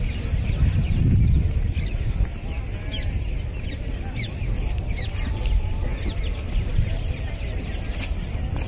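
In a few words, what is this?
birds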